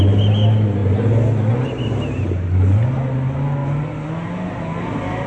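Engine of an off-road competition 4x4 working hard and revving as it climbs a steep dirt slope, its pitch rising steadily about midway. A few short high chirps sound near the start.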